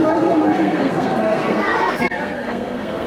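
Crowd chatter: many people talking at once, with a short dip almost two and a half seconds in.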